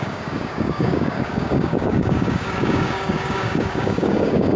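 Quadrotor's propellers humming faintly, their pitch drifting slowly up and down. Wind buffets the microphone in irregular low gusts, with a sharp gust near the end.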